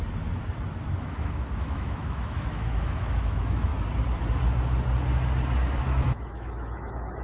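Wind buffeting a phone's microphone outdoors: a loud, steady low rumble with hiss over it, dropping to a quieter, thinner noise near the end.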